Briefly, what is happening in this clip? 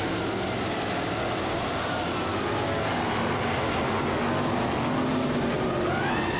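FPV racing quadcopter's T-Motor Velox V2 motors and propellers whining, their pitch shifting as the throttle changes, over the engines of winged sprint cars racing.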